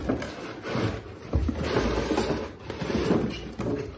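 Cardboard packaging scraping and rustling unevenly, with a few light knocks, as an inner cardboard tray is slid out of a toy car's box.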